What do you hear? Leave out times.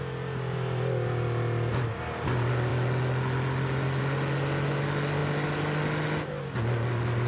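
Porsche 911's flat-six engine driven hard at speed.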